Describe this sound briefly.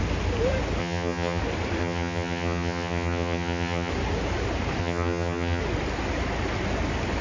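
A rocky mountain stream rushing steadily over stones: a constant, even wash of water noise.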